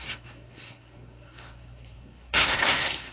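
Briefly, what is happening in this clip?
Intermittent kitchen handling sounds: several short bursts of crinkling and scraping, with quiet gaps between, over a steady low hum.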